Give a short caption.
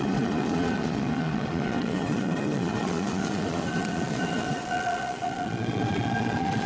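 Hanshin 5500 series electric commuter train passing close by, its wheels and running gear rumbling steadily on the track, with a level-crossing alarm ringing over it in steady tones.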